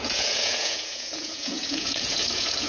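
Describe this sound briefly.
Mustard seeds sizzling and crackling in hot oil in an aluminium pot for tempering.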